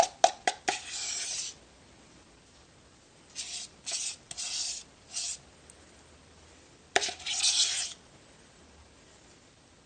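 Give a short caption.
A spoon scraping sour cream out of a plastic tub in a series of separate strokes, with sharp clicks of the spoon against the tub.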